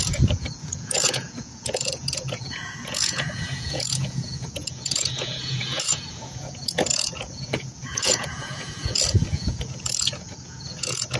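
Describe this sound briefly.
Hand ratchet clicking in short runs as bolts are tightened down by hand, its pawl ticking on each return stroke, with a couple of dull knocks from the tool against the engine. The ratchet is worn out.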